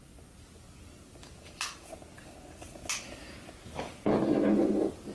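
Small cosmetic tubes and packaging being handled: two sharp plastic clicks, like applicator caps being closed, then a louder knocking clatter of about a second near the end as the products are set down.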